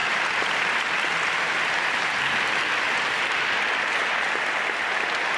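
An audience applauding steadily, a dense, even clapping from many hands.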